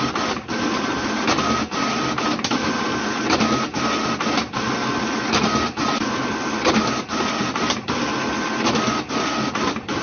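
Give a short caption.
Printer running continuously.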